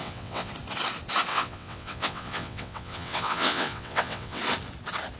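Handling noise from a stainless steel watch bracelet and its foam pillow: small clicks of metal links with short rustling scrapes as the watch is pushed into a foam-lined case slot.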